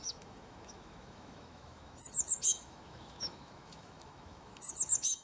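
Small songbird chirping: quick runs of four or five high, downward-sliding chirps, a few near the start and two clearer runs midway and near the end, over a soft steady hiss.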